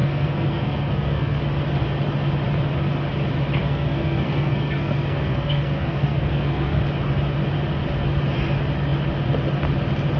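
Small electric air compressor running steadily with a low hum, pumping up the tyre of an electric unicycle.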